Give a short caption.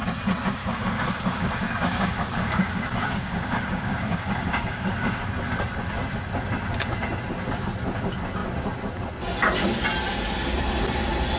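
Steam locomotive working a train.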